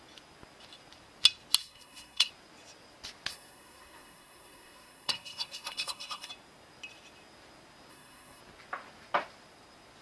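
Crushed-biscuit crumb crust being pressed and smoothed by hand into a metal non-stick cake pan: soft scratching of crumbs with a few sharp clinks against the pan, and a quick rattling run of clinks about five seconds in.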